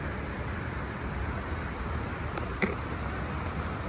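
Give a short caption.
Steady rushing of a waterfall and its spray, with a low wind rumble on the microphone.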